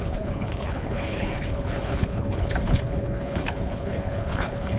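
Steady wind and water noise around a kayak at sea, with a faint steady hum and a few light taps scattered through.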